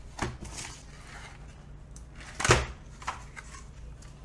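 Cardboard motherboard packaging being handled: the black box insert and tray rubbed and knocked about, a few soft knocks and scrapes with one louder knock a little past halfway.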